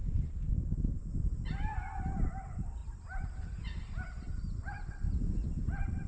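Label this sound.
animal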